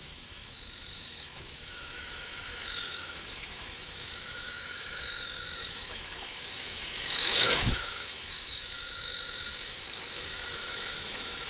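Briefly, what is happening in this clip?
HPI E10 RC drift car's electric motor and drivetrain whining high, the pitch rising and falling with the throttle as it drives and drifts; the whine is loudest as the car passes close. Two sharp knocks cut in.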